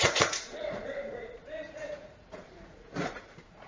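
Airsoft gun firing a rapid string of shots, about seven a second, that stops half a second in. Another short shot burst comes just after three seconds, with faint voices in between.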